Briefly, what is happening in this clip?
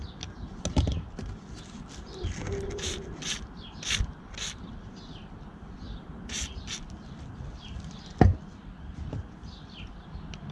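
Scattered metallic clicks, taps and scrapes as needle-nose pliers grip and work the wheels of a rust-seized manual can opener, with two louder knocks standing out.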